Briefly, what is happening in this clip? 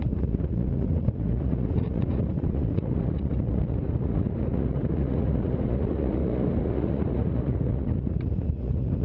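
Steady, loud rush of airflow buffeting the microphone of a camera mounted on a rigid-wing hang glider in flight.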